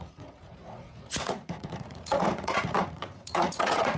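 Metal-wheeled Beyblade spinning tops in a plastic stadium. A sharp crack comes about one and a half seconds in as the second top is launched, then dense rattling clashes as the two tops strike each other and the stadium walls.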